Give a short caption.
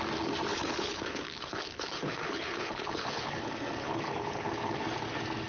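Heavy wooden box grinding and rattling as it scrapes across the bare platform, over a steady low hum.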